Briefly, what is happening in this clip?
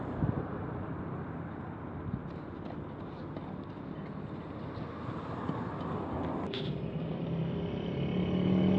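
Roadside traffic noise with scattered small clicks.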